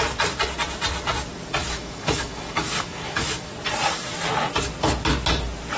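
Hand brush sweeping sawdust off a plywood cabinet door into a plastic dustpan: faint quick brushing strokes and light ticks, with a few louder taps a little after four and a half seconds in.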